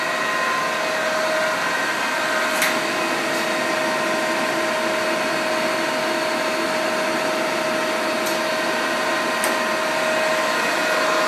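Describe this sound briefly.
Union BFT 90/3 horizontal boring mill running: a steady mechanical whine made of several tones that come and go as its drives work.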